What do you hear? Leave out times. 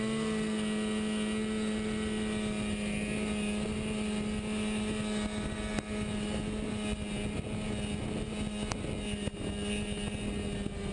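Arctic Cat Jag 440 Deluxe snowmobile's two-stroke engine running under way.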